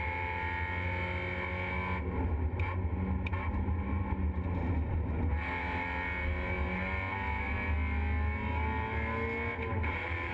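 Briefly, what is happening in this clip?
Race car engine heard loud from inside the stripped cockpit, pulling hard through the gears.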